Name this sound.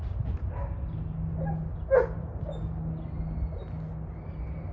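dog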